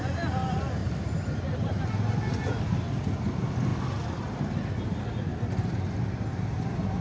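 Steady traffic noise from a jammed street: the engines of buses, cars and motorbikes running, with people talking around.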